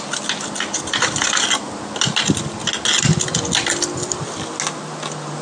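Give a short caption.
Irregular light clicks and clinks as metal climbing gear on a harness jangles while the climber moves up the rock.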